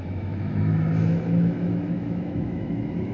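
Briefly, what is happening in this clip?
Low rumble of an approaching vehicle, growing steadily louder.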